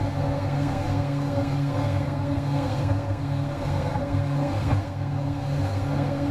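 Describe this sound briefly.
Boat engine running steadily at a constant speed, a loud, even low drone.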